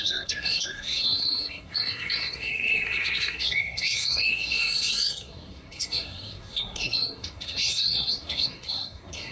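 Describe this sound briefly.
A flock of aviary songbirds, canaries and European goldfinches, chirping and singing over one another.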